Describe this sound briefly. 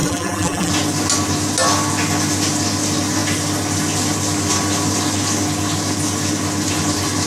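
Steady low hum and hiss.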